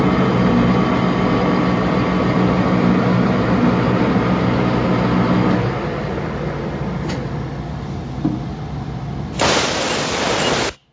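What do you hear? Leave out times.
Metal lathe running with its four-jaw chuck turning while a boring bar cuts inside a bullet mould.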